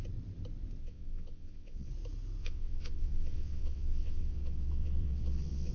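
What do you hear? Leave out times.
Cabin sound of a 2016 VW Passat B8's 2.0 TSI turbocharged four-cylinder, fitted with a VWR600 intake, driving.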